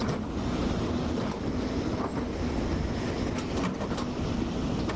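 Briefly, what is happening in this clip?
Waves breaking and washing ashore, with wind buffeting the microphone: a steady, unbroken rushing noise with a faint low hum underneath.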